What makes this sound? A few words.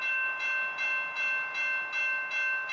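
crossing bell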